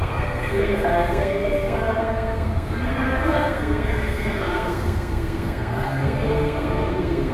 In the gallery, Workers are repairing the door, Artists are repairing his artworks, Sony PCM D50 + Soundman OKM II